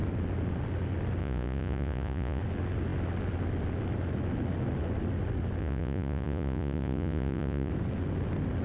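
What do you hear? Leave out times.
Robinson R22 helicopter in flight: loud, steady engine and rotor noise with a strong low hum, unchanging throughout.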